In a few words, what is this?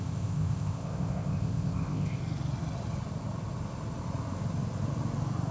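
vehicle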